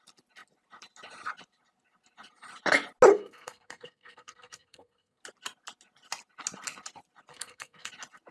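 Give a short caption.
Close-miked eating of beef paya: wet sucking and slurping at a cooked beef leg bone and lip smacking, in irregular short bursts, with a steel spoon clinking and scraping against the bone and a ceramic bowl.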